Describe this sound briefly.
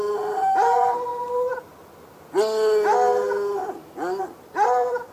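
Hounds baying at night: several long, drawn-out howling bays.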